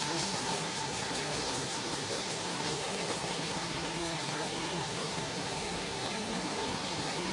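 Circular knitting machines running at production speed: a steady mechanical whir with a few constant tones under a high hiss.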